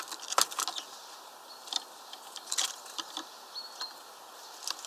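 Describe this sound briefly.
Irregular clusters of quick, light taps: a bird's bill pecking at a suet ball held in a wire spiral feeder.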